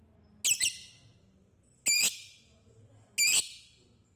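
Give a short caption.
Lovebird calling.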